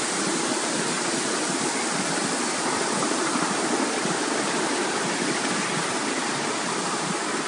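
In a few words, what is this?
miniature train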